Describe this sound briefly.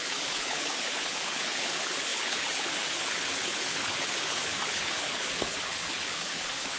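Small creek splashing down a series of little cascades over mossy rocks.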